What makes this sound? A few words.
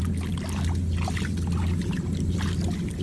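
water splashing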